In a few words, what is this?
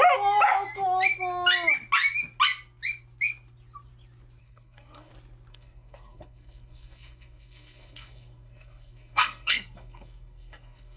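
dog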